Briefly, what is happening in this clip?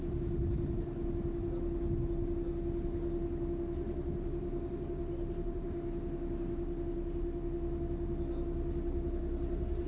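Canal tour boat's engine running steadily, a constant droning hum over a low rumble.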